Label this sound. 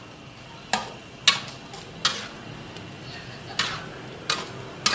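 wok stirring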